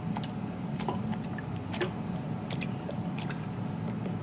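Plastic squeeze bottle squirting simple syrup onto a sponge cake layer, giving soft squishes and a scattered handful of small wet clicks as the tip is pressed against the cake. A steady low hum runs underneath.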